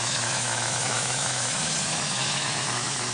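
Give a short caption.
Monocouche mortar being sprayed onto a brick wall from the hose-fed spray gun of a Utiform Quattro mixing pump. A steady hiss of air and render, its tone slowly wavering, runs over the steady hum of the running machine.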